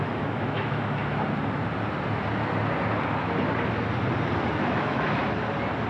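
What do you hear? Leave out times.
Road traffic on a street: cars and trucks driving past at low speed.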